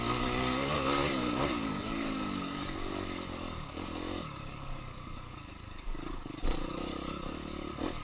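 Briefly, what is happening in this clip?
2016 Suzuki RM-Z250 single-cylinder four-stroke dirt bike engine, heard from on the bike as it is ridden along a trail.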